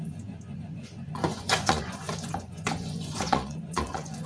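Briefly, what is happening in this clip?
A hand mixing a wet curd-and-gram-flour marinade in a stainless steel bowl: irregular soft squelches and scrapes of fingers against the steel, over a faint steady low hum.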